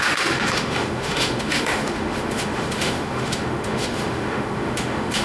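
Light rustling and small clicks of hands handling an EVA foam lily and its wire-stemmed foam leaves as the leaves are fitted to the stem. A few sharper clicks come in the first half second and again near two seconds in.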